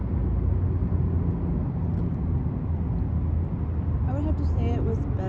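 Steady low rumble of road traffic. A woman's voice starts near the end.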